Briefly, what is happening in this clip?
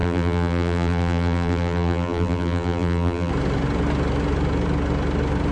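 Diesel engine idling steadily, its speed not changing.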